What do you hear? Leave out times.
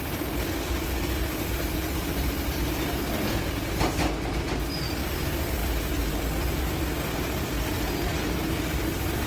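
Steady hiss of compressed air through a gravity-feed paint spray gun.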